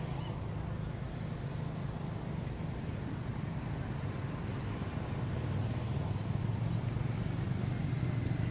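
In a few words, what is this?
vehicle engine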